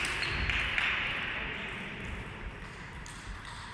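Table tennis balls tapping in a sports hall: scattered light pings and taps of balls bouncing, over a steady hiss that slowly fades.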